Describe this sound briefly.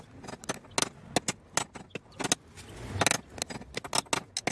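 Dozens of sharp, irregular metallic taps, often in quick clusters, as a new metal wheel dust cap is driven into the rear wheel hub through a wooden rod held against it, seating the cap squarely.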